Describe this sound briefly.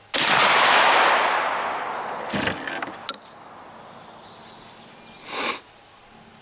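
A single 12-gauge shotgun shot from a Stoeger M3500 semi-automatic firing a Federal Power Shock rifled slug.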